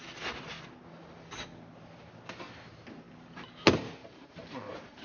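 Ductboard being cut and handled: a series of short scrapes and rustles, with one sharp knock about four seconds in.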